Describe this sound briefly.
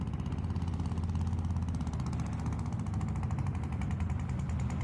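Mud-bog truck engines revving hard as lifted pickups on paddle tires plough through a mud pit.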